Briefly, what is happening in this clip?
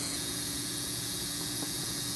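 Steady hiss of a TIG welding arc, in several takes that change abruptly.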